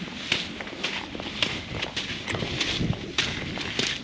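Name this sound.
footsteps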